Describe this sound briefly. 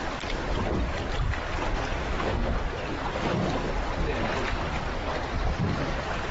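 Choppy water lapping and slapping against the hull of a small fishing boat in short, irregular splashes, over a low wind rumble on the microphone.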